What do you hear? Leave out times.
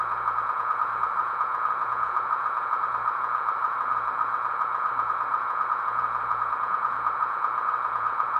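Märklin DB class 216 diesel locomotive model's sound decoder playing the engine start-up through the model's small speaker.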